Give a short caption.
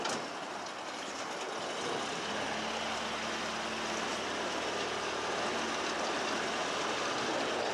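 Narrowboat diesel engine idling steadily under a constant rushing noise of water draining out through the paddles as the lock empties.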